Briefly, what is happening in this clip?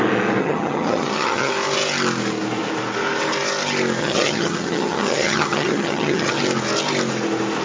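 A pack of Stadium Super Trucks' race engines revving as they run together on a street circuit, the pitch rising and dropping with each gear change and throttle lift.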